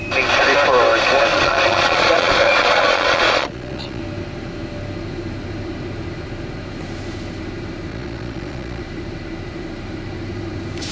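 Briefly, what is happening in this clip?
Air traffic control radio.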